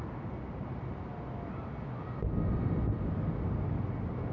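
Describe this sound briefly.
Aerial fireworks seen from a distance.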